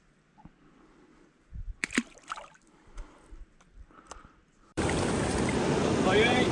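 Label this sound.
spillway water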